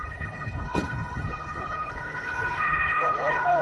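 Dutch ambulance's two-tone siren, switching between a high and a low tone about every three-quarters of a second and growing louder as the ambulance approaches, over a low vehicle rumble.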